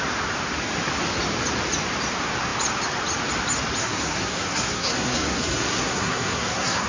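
A small bird chirping, a quick series of short high chirps from about one and a half seconds in until near the end, over a steady rushing background noise.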